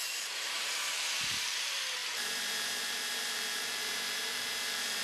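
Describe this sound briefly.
Belt grinder running with a knife handle held against the belt: a loud, steady grinding hiss with a high whine.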